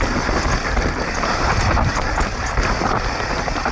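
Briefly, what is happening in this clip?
Mountain bike on a rough downhill trail: the tyres crunch over dirt and stones, and the bike rattles and clatters without a break.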